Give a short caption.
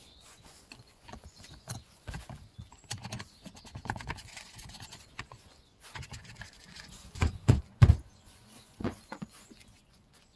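Handling noises from cleaning a Stihl chainsaw by hand: scattered clicks, scrapes and light knocks as caked black grime is picked and scraped off the saw's housing and dropped onto cardboard.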